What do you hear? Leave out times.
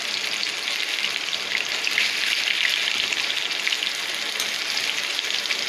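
Gram-flour-battered chicken pakoras deep-frying in hot oil in a kadai: a steady crackling sizzle.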